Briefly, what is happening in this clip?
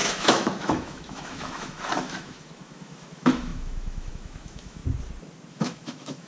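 Cardboard and paper packaging being torn and cut open with a knife: irregular rustling, tearing and scraping, with a few dull thumps of the box against the table.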